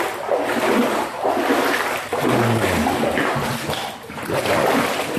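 Floodwater sloshing and splashing around the legs of someone wading through it, in surges about a second apart with each step.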